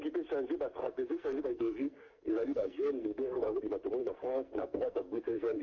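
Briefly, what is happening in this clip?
A caller talking without pause over a telephone line, the voice sounding thin and narrow.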